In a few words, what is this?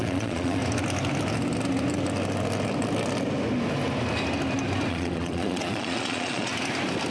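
pulling truck engine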